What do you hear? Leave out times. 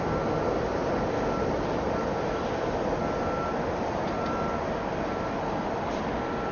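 Boeing 737 MAX 8 jet engines (CFM LEAP-1B turbofans) running at takeoff power through the takeoff roll.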